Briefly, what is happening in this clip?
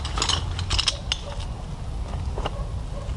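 Irregular sharp clicks and clinks of small hard objects being handled, over a steady low rumble.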